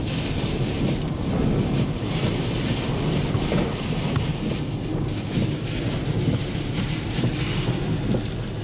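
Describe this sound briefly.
Hurricane-force eyewall winds howling, with rain and flying debris and loose sheet metal clattering and banging throughout.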